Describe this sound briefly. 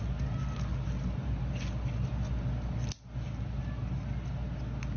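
Clear slime being squeezed and stretched by hand, giving scattered small crackles and pops, over a steady low hum.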